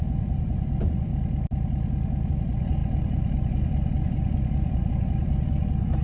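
Ford 6.7 L Power Stroke V8 turbodiesel idling steadily through a deleted, straight-piped exhaust: an even, low, pulsing exhaust note from the dual tips, with a momentary dropout in the sound about one and a half seconds in.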